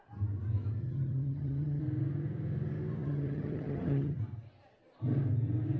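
A man's voice amplified through a microphone and PA, drawn out in long held calls rather than words: one call of about four seconds that bends up in pitch near its end, then a second starting near the end.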